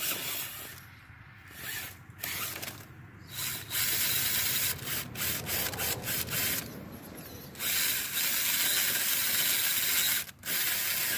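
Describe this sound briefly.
RC rock crawler's electric motor and geared drivetrain whirring under load as it climbs over logs and branches.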